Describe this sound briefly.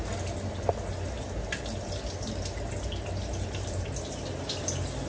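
Water spraying from a handheld shower head, splashing and dripping as a wet baby monkey is rinsed, echoing in a small tiled bathroom.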